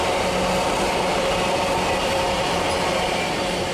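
Container freight wagons rolling past on the track: a steady rumble and rattle of wheels on rails with a steady whine above it, easing slightly near the end.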